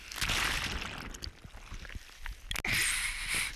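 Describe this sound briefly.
Seawater sloshing and splashing over a surfer's action camera as it goes under and comes back up.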